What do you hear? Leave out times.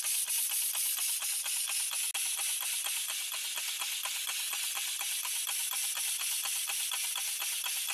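Air compressor converted into a piston engine, running on compressed air: a loud hiss of air exhausting through its air-chuck valves, pulsing rapidly and evenly.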